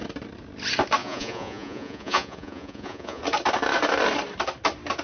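Beyblade Burst spinning tops whirring and scraping on the plastic stadium floor, with sharp plastic clacks of hits about a second in, just after two seconds, and near the end. The scraping grows louder for about a second near the middle.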